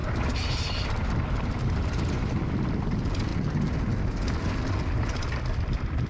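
Steady loud rushing and deep rumble as a mountain bike descends a dirt trail: wind buffeting the bike-mounted camera's microphone, with the tyres rolling over dirt.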